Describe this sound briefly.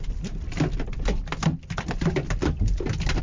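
Conger eel thrashing loose on a small boat's deck.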